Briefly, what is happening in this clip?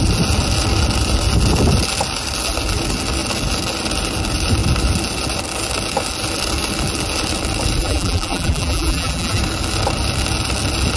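Arc welding a vertical-down (3G downhill) seam on a steel tank wall: a continuous crackling, hissing arc over a steady low hum.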